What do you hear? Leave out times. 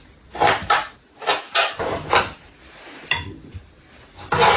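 Kitchen knife slicing a tomato on a plastic cutting board: irregular taps of the blade on the board, with a few longer scrapes as the pieces are pushed off the board.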